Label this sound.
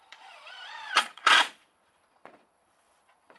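power tool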